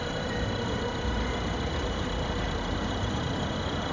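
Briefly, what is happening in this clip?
Galden heat-transfer fluid boiling steadily in a vapor-phase soldering tank, with a few faint pops.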